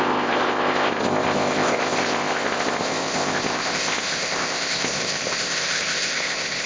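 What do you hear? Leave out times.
Steady rushing noise of skiing downhill: wind buffeting the microphone and skis sliding over packed snow.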